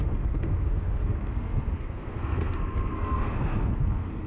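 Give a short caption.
Engine drone and road noise heard from inside a moving vehicle.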